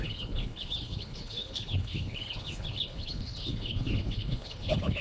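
Small birds chirping in a quick, continuous twittering, over a low rumble.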